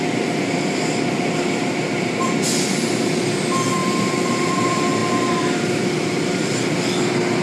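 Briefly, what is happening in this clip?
Automatic tunnel car wash machinery running: a steady mechanical drone with a high whine, over the hiss of water spray as the cloth curtains sweep a car.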